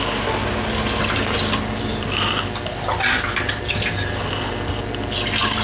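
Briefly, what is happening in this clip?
Water poured in short splashes from a tumbler into a pressure cooker of mutton pieces, dripping and splashing at irregular moments, with a few sharp clicks.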